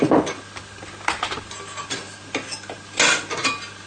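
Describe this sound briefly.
Sharp metal clicks and clatters of a Bell & Howell 8D 655 16mm projector's film-path parts (sprocket guards, gate, loop formers) being worked by hand while film is threaded manually.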